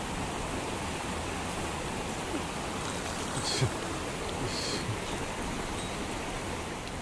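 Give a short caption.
Mountain stream rushing steadily.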